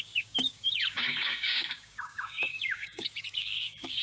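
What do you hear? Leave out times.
Small songbirds chirping and twittering in a busy chorus of quick high chirps, with a few sharp clicks scattered among them.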